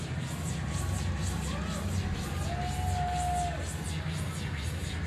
erstaunlich diletantischet konzertbeginn der deutsch amerikanischen freundschaft (daf) auf der c/o pop 2008
soundmap nrw:
social ambiences, topographic field recordings